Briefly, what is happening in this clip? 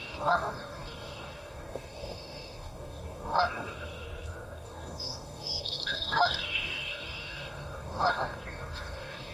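Canada geese honking.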